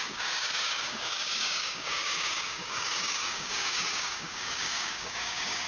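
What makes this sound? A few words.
steam locomotive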